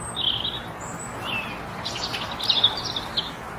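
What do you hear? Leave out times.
Woodland songbirds chirping and calling in many short overlapping high phrases and trills, over a faint steady hiss.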